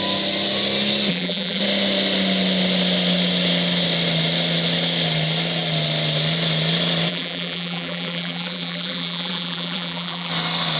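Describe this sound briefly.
Limited Pro Stock pulling tractor's turbocharged diesel engine running hard at high revs during a pull.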